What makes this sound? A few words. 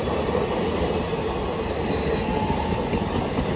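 passing train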